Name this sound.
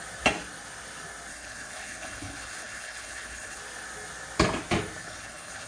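water tap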